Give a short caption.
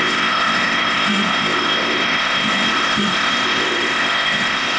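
Intos FNGJ20 tool room milling machine running steadily under power, its motor and gear train giving a constant mechanical whine with several steady high tones over a rough, pulsing hum.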